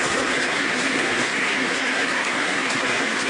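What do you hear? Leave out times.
O-gauge model trains running on a layout: a steady whir of motors and wheels rolling on the track.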